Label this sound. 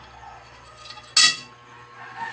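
pouring liquid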